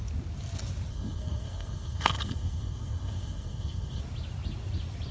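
Outdoor ambience by a pond: a steady low rumble, one sharp click about two seconds in, and a run of faint, short, high chirps in the second half.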